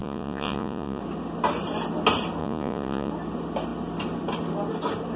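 A metal utensil stirring in a cooking pot, clinking lightly and irregularly against it a handful of times over a steady low hum.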